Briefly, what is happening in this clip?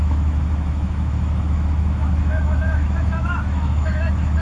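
A steady low rumble with faint, distant voices of players calling out on the field every so often.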